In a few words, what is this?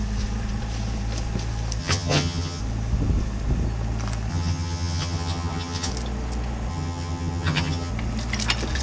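excavator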